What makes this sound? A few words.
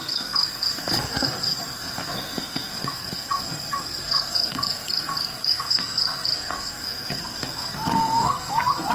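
cricket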